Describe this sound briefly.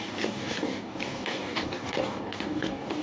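Steel spoon stirring a thick spice marinade paste in a plastic bowl, giving irregular scrapes and soft clicks against the bowl.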